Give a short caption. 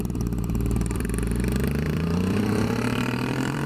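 Suzuki GSX-R 600 inline-four motorcycle engine under way, its revs climbing in rising sweeps through the gears, easing off and settling.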